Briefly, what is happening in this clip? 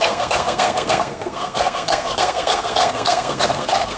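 Chef's knife julienning raw potato slices on a plastic cutting board.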